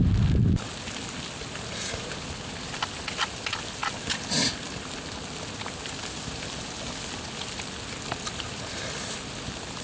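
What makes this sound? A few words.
hiss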